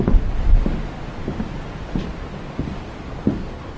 Gassen in Caviano, Tessin CH
Caviano, Tessin, Kastanienwälder, verwunschene Gassen, Brunnengeplätscher, Schritte, Nachsaisonatmosphäre
Caviano, Schweiz, 25 December 2010, 14:10